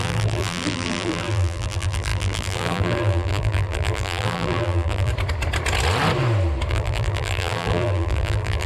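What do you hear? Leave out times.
T-bucket hot rod engine running and revved up and down over and over.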